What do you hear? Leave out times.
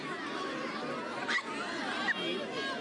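Crowd of children chattering and calling out together in many overlapping high voices.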